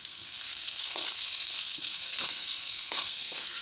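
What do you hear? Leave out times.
Sliced onions and garlic sizzling in hot oil in a pan.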